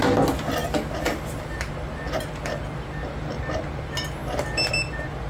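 A sharp plastic clack as a Dewalt 20V cordless tool battery and its adapter are handled on a wooden workbench, followed by light handling clicks over a low steady hum. A faint short beep comes near the end.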